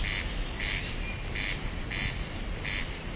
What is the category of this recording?
Soundscapes > Nature